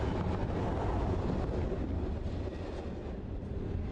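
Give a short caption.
Long freight train of container well cars and tank cars rolling past, with the steady noise of steel wheels on the rails.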